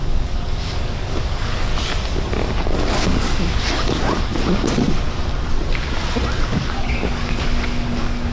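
Two grapplers rolling on foam mats: scattered soft thumps, scuffs and skin-on-mat rubs as bodies and bare feet shift and land. A low steady hum comes in near the end.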